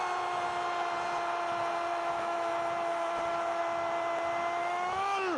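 Football TV commentator's long, held goal cry: one shouted note sustained for about six seconds, dipping in pitch at the start and lifting slightly as it ends. A cheering stadium crowd is underneath.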